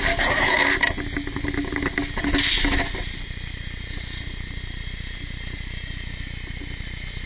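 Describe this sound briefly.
Blade mCX Tandem Rescue micro RC helicopter flying: its small electric motors and twin rotors whine steadily, growing louder and noisier in stretches as the throttle changes.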